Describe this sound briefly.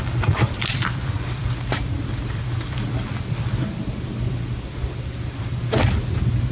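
A dog scrabbling and shifting on a sofa cushion, with a few brief metallic clinks.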